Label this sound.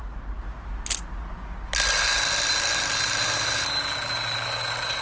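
alarm clock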